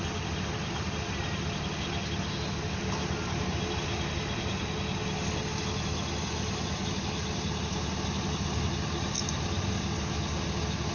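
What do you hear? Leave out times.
Car engine running with a steady low hum, heard from inside the cabin as the car moves slowly.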